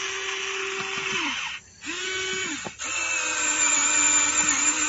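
Small electric gear motors of a HUINA remote-control toy excavator whining as its arm and bucket move. The whine winds down about one and a half seconds in, runs again briefly after a short pause, and starts up once more about three seconds in, with a click or two around the restart.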